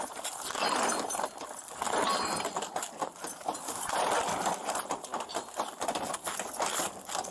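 Rustling and knocking of a police officer's uniform and gear against a body-worn camera, with scattered sharp clicks as he shifts and handles his long gun.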